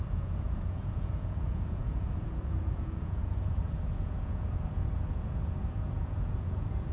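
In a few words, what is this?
ambient rumble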